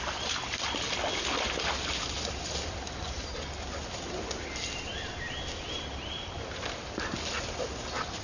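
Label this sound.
dog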